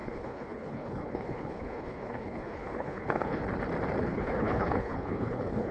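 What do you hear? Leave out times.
Mountain bike rolling downhill on a gravel and dirt trail.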